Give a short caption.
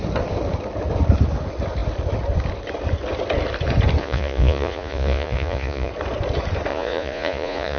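Bicycle riding along a paved road, picked up by a handheld phone.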